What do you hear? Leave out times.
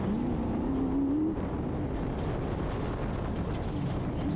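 Off-road race car's engine heard from on board, revving up and dropping back again and again as it is driven hard over a rough dirt track, under a steady din of rattling and road noise.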